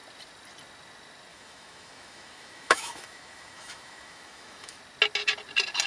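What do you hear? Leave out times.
Last faint drips of a pour from a metal flask into a steel cup.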